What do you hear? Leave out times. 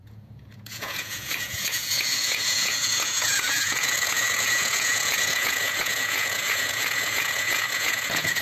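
Battery-powered plastic toy locomotive running off the track while lying on its side: its small motor and gears give a steady whirring rattle with a rapid, even clicking.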